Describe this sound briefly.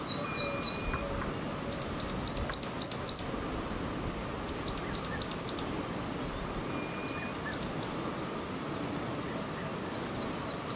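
Field ambience of birds calling.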